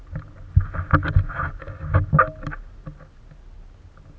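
Knocks, clicks and scraping from a pole-mounted action camera being handled and swung round on its mount, a burst of sharp knocks lasting about two and a half seconds with the loudest knock near the end.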